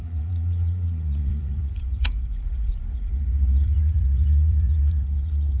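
Bass boat's motor running with a steady low rumble, getting louder about three seconds in. One sharp click about one and a half seconds in.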